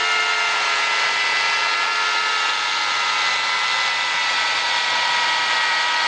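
Oregon corded electric chainsaw running at full speed with its chain in a log, a steady motor whine that sags slightly in pitch. The chain has been dulled on rock and asphalt and is barely cutting.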